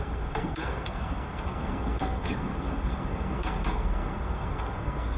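A few light clicks and taps from handling a 1958 Windsor sewing machine (a Japanese clone of the Singer 15) as folded fabric is set under the presser foot, the sharpest a little under a second in. The machine is not running, and a low steady hum sits underneath.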